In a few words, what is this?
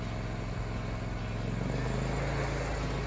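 riding mower engine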